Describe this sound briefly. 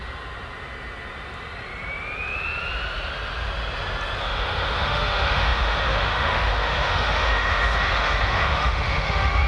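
Boeing 757-200's twin jet engines spooling up to takeoff thrust.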